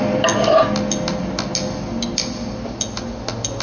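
Kitchen knife slicing a soft peeled avocado on a cutting board, the blade tapping the board in a handful of irregular light taps.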